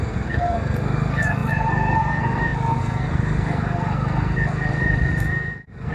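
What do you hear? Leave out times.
Road vehicle driving along a road.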